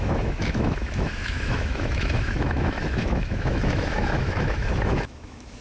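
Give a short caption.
Wind buffeting the microphone over the rumble and rattle of a mountain bike descending a rough dirt trail, with many sharp knocks as it hits bumps.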